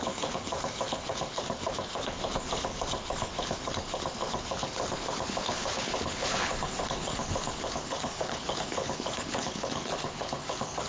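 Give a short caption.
c1920s Stevens Model Dockyard model steam engine running in steam: a faint, fast, even patter of exhaust beats and mechanism, with a few louder clicks.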